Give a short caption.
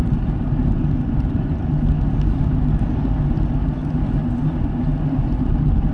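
Road bike tyres rolling steadily on a paved road, a continuous low rumble with no letup.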